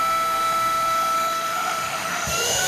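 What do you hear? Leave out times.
Trouver Power 11 cordless handheld vacuum's brushless motor running on its lowest suction setting, a steady high whine over rushing air, really quiet.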